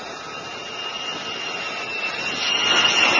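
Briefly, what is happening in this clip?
F-35 jet engine (Pratt & Whitney F135 turbofan) spooling up with a rising whine.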